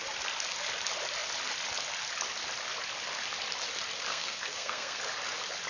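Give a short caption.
Water splashing and trickling steadily into a swimming pool.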